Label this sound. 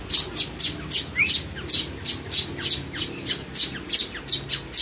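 oriole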